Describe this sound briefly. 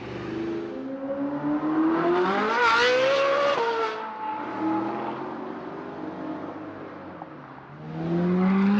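Novitec Rosso-exhausted Ferrari 458 Italia's V8 revving and accelerating hard several times. The engine pitch climbs in repeated pulls.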